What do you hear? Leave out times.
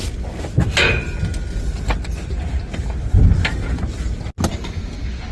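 Scattered light clicks and knocks as the engine's white-handled oil dipstick is handled.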